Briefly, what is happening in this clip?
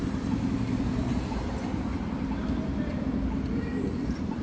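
Street traffic with a steady low engine hum and rumble.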